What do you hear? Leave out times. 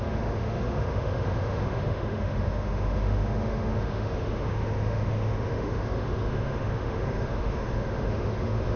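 Volvo VNL860 semi-tractor's diesel engine heard from inside the cab as the truck pulls away and drives slowly without a trailer.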